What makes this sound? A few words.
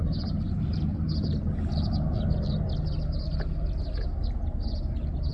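birds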